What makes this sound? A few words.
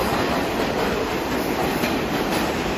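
subway train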